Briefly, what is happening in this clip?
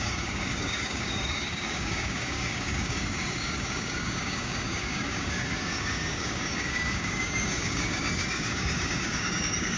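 De Havilland Canada Dash 8-100 turboprop engines during start.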